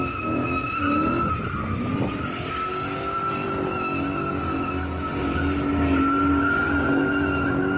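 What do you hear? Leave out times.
A car doing donuts, its tyres squealing in a steady high screech while the engine revs rise and fall underneath.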